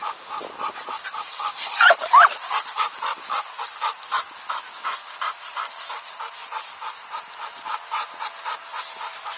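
A dog panting rhythmically, about three breaths a second, with two short, loud, high squeals about two seconds in.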